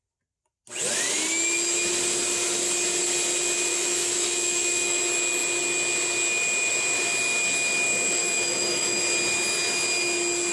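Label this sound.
shop vac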